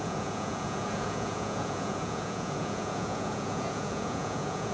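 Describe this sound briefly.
Steady loud mechanical drone of an R32 subway car standing in an underground station.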